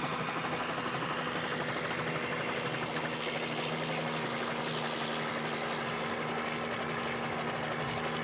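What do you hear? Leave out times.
Light turbine helicopter's engine and rotor running steadily.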